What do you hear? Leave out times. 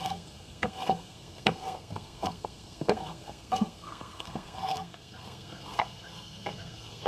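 Drawknife shaving bark off a log, with irregular scrapes and sharp knocks as the blade bites and catches. A steady chorus of insects runs underneath.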